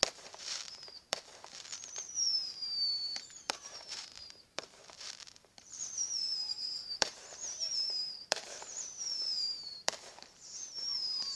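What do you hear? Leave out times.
Fireworks display.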